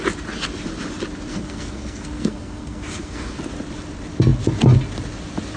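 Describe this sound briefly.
A pair of Air Jordan 11 sneakers handled, with scattered light taps and rustles of patent leather and mesh.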